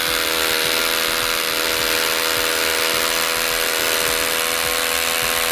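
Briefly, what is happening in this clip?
Ryobi cordless hammer drill boring into rock: a steady drilling noise.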